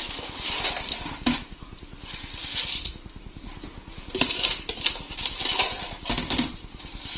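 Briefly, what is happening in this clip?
Dry kibble scooped with a plastic cup and poured into a large plastic container.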